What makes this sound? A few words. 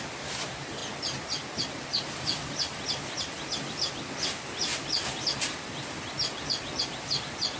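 bird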